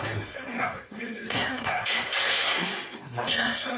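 A metal spoon scraping and clinking in a brass bowl and on metal plates during a meal, with several loud scrapes from about one and a half seconds in.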